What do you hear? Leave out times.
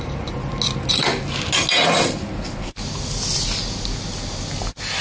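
Food-prep handling on a cutting board: a knife and gloved hands working raw squid, with rubbing and scraping and a few sharp knocks, in short separate bits cut apart by brief silences.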